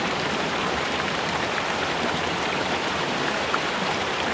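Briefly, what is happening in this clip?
Steady, even hiss of running water, like a pond inflow or aerator.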